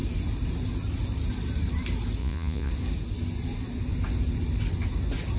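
Garlic frying in hot oil in a small ladle held over a fire for a tempering (chhaunk): a steady sizzle with a few faint crackles.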